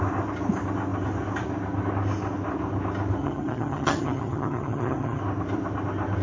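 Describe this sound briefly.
Beko WMA 1510 front-loading washing machine turning its drum during a wash: a steady low motor hum with a wash of water and laundry noise.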